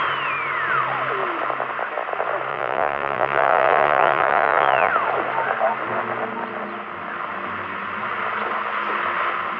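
Old-time radio static, a steady hiss with crackle, crossed by two whistling tones that rise and then fall, like a dial being swept between stations. The first comes near the start; the second, with the loudest burst of static, comes about halfway through.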